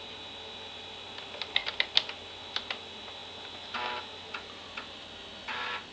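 About six quick keystrokes on the Amstrad PC 1512 keyboard as a command is typed and entered. Then two short buzzing grinds from the 5.25-inch floppy drive as it reads the program off the disk, with a couple of single clicks between them.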